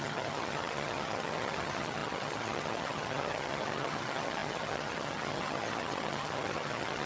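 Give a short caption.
Steady rush of flowing river water over a shallow, rocky riffle. It is a constant, even noise with no changes.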